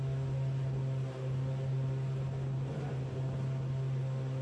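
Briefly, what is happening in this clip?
A loud, steady mechanical drone.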